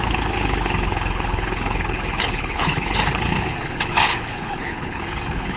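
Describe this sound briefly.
Swaraj 735 FE tractor's diesel engine labouring under heavy load as it drags a loaded sand trailer bogged in deep sand.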